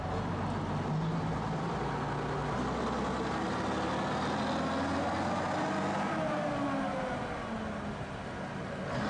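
Leyland Atlantean double-decker bus's diesel engine pulling away past, its engine note sliding down in pitch about two-thirds of the way through.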